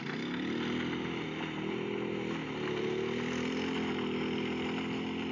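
Keeway 150 quad's single-cylinder four-stroke engine revving as the ATV rides off, the pitch dropping and climbing twice before holding steady, growing slightly fainter toward the end.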